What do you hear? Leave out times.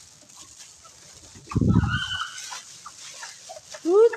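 Flock of bantam chickens clucking and pecking at a concrete floor, with many small clicks throughout.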